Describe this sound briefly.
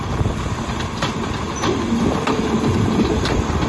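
McNeilus rear-loader garbage truck running its packer cycle: the engine and hydraulics drive the blade as it crushes a mattress into the hopper.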